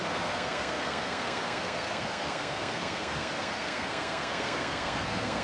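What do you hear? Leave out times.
Steady rushing of river water, an even hiss that does not change.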